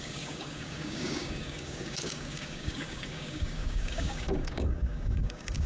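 Steady low hum aboard a bass boat. From about three and a half seconds in it becomes a louder low rumble, like wind on the microphone, with a couple of knocks.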